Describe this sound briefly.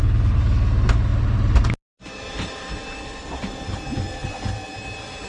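Fishing boat's engine running with a loud, steady low rumble.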